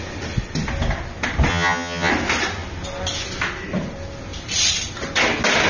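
Window-installation work noises: scattered knocks, scrapes and sliding sounds as glass panes and window sashes are handled and fitted into their frames. A few louder rushing scrapes come near the end.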